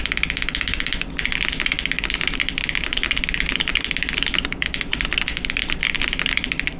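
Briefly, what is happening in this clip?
Fast, continuous typing on a Bubble75 prototype mechanical keyboard fitted with Pinoko switches.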